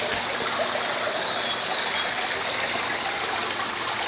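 Backyard swimming pool's waterfall running: a steady splash and trickle of falling water.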